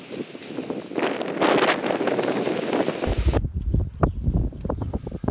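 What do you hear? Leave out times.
Gusty breeze buffeting the microphone, rising and falling.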